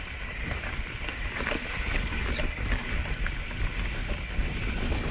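Mountain bike ridden fast down dirt singletrack: knobby tyres rumbling over the trail and wind buffeting the camera's microphone, with a few short clatters from the bike.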